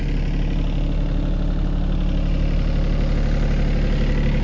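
Swaraj Target 630 compact tractor's diesel engine running steadily, driving a 4-foot rotavator that churns wheat stubble and old banana stumps into the soil.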